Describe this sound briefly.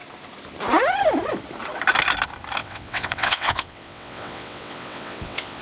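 Camping gear being handled.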